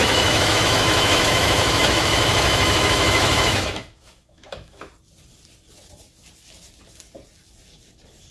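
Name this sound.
sewing machine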